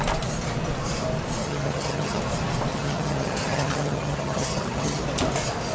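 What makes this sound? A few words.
scraping utensil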